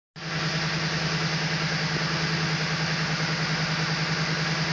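Car engine idling steadily, heard from inside the car: an even low hum with a fine, regular pulse.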